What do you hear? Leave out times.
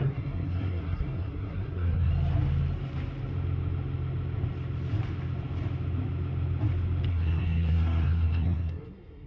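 Motorboat engine running steadily with a deep drone.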